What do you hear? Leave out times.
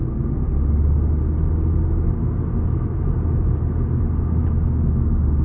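In-cabin sound of a Volkswagen Golf 8 driving at town speeds, its 1.5 TSI four-cylinder petrol engine and tyres making a steady low rumble that swells in stretches under load.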